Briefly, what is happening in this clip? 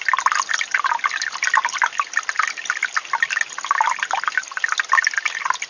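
Fresh water trickling and gurgling over rocks in a small mountain stream: a steady, dense patter of bubbling drips and little splashes.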